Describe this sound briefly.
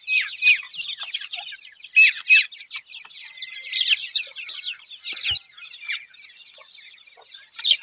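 Grey francolin chicks peeping.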